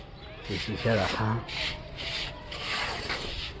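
Broom brushing a freshly laid brick wall in repeated short strokes, sweeping loose mortar off the joints. A brief voice-like sound comes about a second in.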